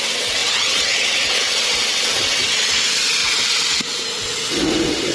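Handheld plasma cutter cutting sheet steel: the arc and its air jet make a loud, steady hiss that stops abruptly about four seconds in. A lower, pulsing hum starts up about a second later.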